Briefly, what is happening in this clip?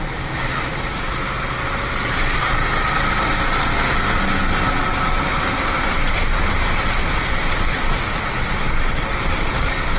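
Motorcycle running on the move in heavy road traffic: a steady, unbroken rumble of engine and road noise.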